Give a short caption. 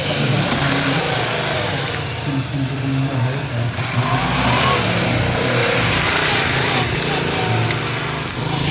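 A motorcycle engine revving up and down over and over as the bike accelerates and brakes through a tight cone slalom.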